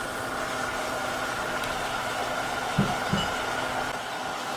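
Dark sauce sizzling steadily as it hits the hot oil and aromatics in a saucepan, a continuous hiss with a faint steady hum under it. Two short low knocks come a little after two and a half seconds in.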